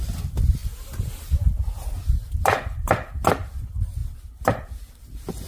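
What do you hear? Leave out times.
Knife chopping on a wooden cutting board.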